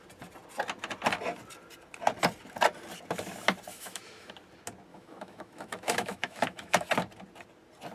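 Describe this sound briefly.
Plastic dashboard switch inserts being handled and pushed into place in the dash bezel: a string of sharp plastic clicks, snaps and knocks at irregular intervals.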